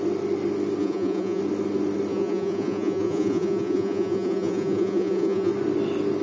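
Steady electric motor hum from an industrial sewing machine's motor running idle while the needle is not stitching.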